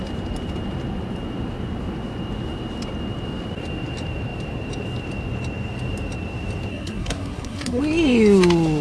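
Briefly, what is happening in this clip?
Boots tapping and scuffing on an asphalt road over a steady hiss.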